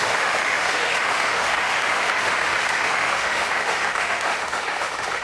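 A room full of people applauding, dense steady clapping that starts suddenly and tapers slightly near the end.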